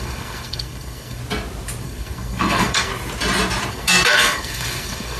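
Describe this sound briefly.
Hard objects clinking, knocking and clattering as things are rummaged through and moved around, in irregular clusters.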